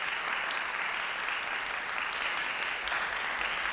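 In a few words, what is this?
applause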